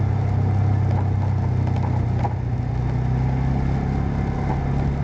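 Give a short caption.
Off-road vehicle's engine running steadily at low speed, its pitch rising and falling a little.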